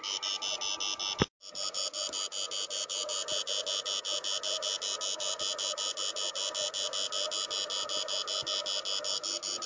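Battery-powered electric fish stunner (Yangdong Y800) running: a steady high buzz that pulses about seven times a second. It is broken once by a click and a short dropout just under one and a half seconds in.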